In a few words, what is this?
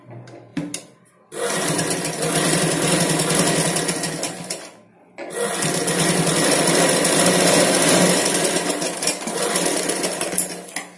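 sewing machine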